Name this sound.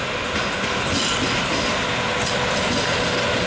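electric locomotive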